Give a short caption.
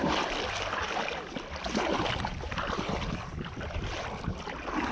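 Small choppy waves lapping and slapping against a small boat, irregularly, with wind buffeting the microphone.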